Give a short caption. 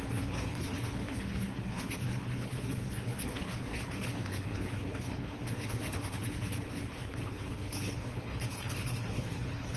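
Coloured pencil scratching across watercolour paper in continual strokes, over a steady low hum.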